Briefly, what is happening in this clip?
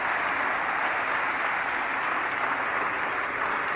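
Audience applauding steadily in a large church, many hands clapping without a break.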